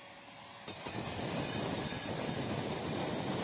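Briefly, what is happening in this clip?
Handheld angle grinder sharpening the edge of a steel spade blade.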